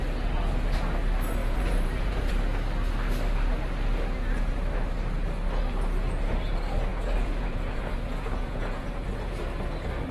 Sec., Yonghe Rd., Yonghe Dist., New Taipei City - soundwalk
walking in the street, Sony PCM D50 + Soundman OKM II
New Taipei City, Taiwan, 30 August, ~21:00